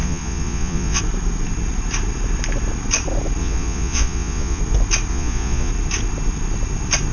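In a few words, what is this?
clock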